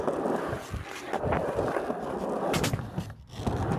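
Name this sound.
skateboard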